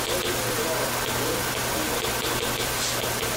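Stylus tip tapping and clicking on a tablet screen during handwriting: irregular light ticks, more of them in the second half, over a steady low electrical hum.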